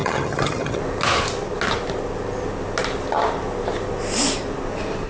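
A few sharp clicks and knocks of kitchen utensils and dishes being handled at a counter, the loudest about half a second in, over a steady low hum, with a brief hiss near the end.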